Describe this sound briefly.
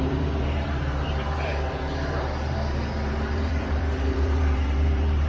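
Downtown street ambience: a steady low hum of vehicle engines that swells and fades, with people's voices now and then.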